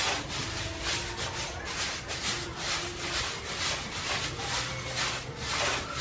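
Stiff bundled stick broom (walis tingting) sweeping over stony dirt ground: a run of short, scratchy strokes, about two a second.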